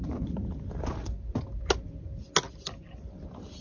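Rifle being lifted off its tripod clamp: soft handling and rustling with three sharp clicks near the middle, the loudest about two and a half seconds in.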